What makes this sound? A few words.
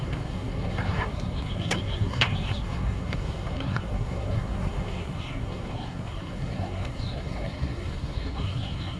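rooster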